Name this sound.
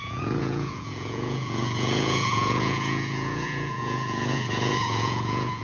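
motorcycle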